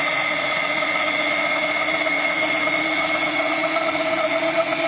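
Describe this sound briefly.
Electric meat grinder's motor running steadily under load as bulgur dough is pushed through its içli köfte extruding attachment.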